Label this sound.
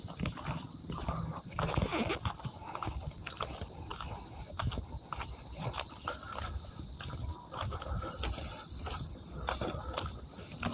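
insects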